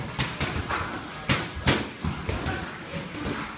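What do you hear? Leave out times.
Boxing sparring: about a dozen irregular thuds and slaps of padded gloves landing and feet shuffling on the ring canvas, some in quick pairs, with short sharp breaths from the boxers.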